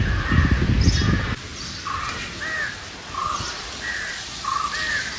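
Crows cawing over and over, short calls coming about once or twice a second. A low rumbling noise underneath stops abruptly about one and a half seconds in.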